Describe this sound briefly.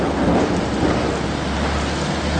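Gotha T2-62 tram rolling slowly over curved track and points.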